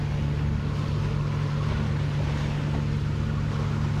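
A sailboat's inboard diesel engine running at a steady cruising hum, with water rushing and splashing along the hull.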